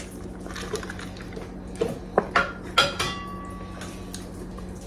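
A drinking glass knocked and set down on a hard surface: a few sharp clinks about two to three seconds in, the last and loudest one ringing briefly.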